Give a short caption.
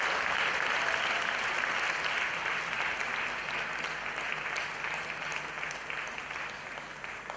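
Audience applauding, many hands clapping at once.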